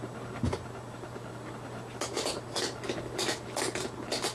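Ratchet-strap buckle being worked by hand: a duller knock, then a run of sharp ratchet clicks, some in quick pairs, as the strap is cinched tight around the tire's tread to push the bead out onto the rim. A faint steady hum sits underneath.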